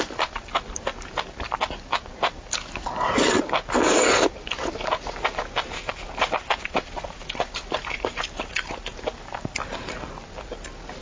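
A person slurping up strands of enoki mushroom and chewing with many quick wet smacking clicks; loud slurps come right at the start and again about three to four seconds in.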